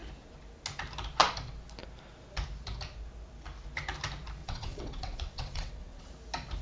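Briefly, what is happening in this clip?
Typing on a computer keyboard: faint, irregularly spaced keystrokes entering a short line of text.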